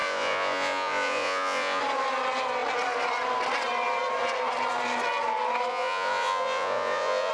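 Several Formula 1 cars' 2.4-litre V8 engines running at high revs as the cars pass in a stream, their overlapping notes rising and falling with gear changes and passing.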